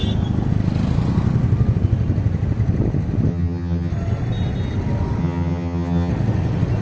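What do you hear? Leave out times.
Busy city road traffic: motorcycles, auto-rickshaws and cars passing with a continuous engine rumble.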